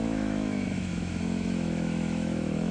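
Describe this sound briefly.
Dirt bike engine running with constant throttle changes: its pitch keeps rising and falling, with brief drops as the throttle is rolled off a few times.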